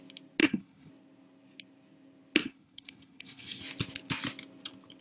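Computer mouse and keyboard clicks: single sharp clicks about half a second and two and a half seconds in, then a quick run of clicks and key taps from about three to four and a half seconds in, over a faint steady hum.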